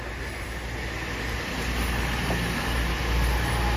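Class 222 Meridian diesel multiple unit's underfloor diesel engines running with a low rumble, growing steadily louder.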